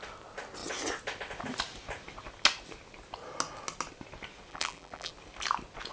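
Close-up chewing of a mouthful of mashed potato, with several sharp clicks of a metal fork against the plate.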